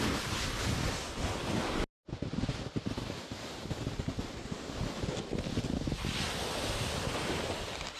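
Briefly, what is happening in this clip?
Wind rushing over the camera microphone and a snowboard's edges scraping and sliding on snow while riding downhill.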